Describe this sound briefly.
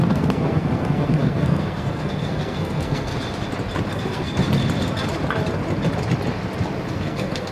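Loaded luggage trolleys rolling over pavement, their wheels and wire frames rattling continuously.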